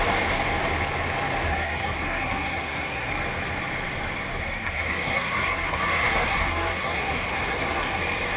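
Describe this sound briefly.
Motorcycle engine running steadily while riding along a road, with tyre and wind noise.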